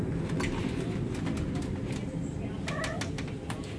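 Ship cabin door being unlocked and opened: a run of sharp clicks from the lock and handle, with a short squeak about three seconds in. Under it a steady low rumble goes on throughout.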